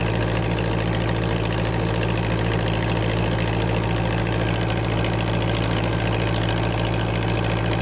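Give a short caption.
1958 Massey Ferguson 35 tractor's Standard four-cylinder engine running at a steady, even speed as the tractor works the field.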